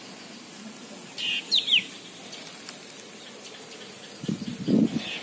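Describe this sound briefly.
Birds calling over a flooded field: short, high calls that fall in pitch, heard singly or in twos and threes a few times, over a faint steady outdoor background.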